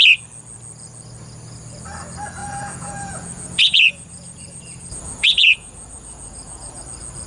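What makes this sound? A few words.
bulbul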